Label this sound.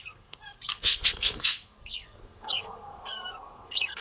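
budgerigar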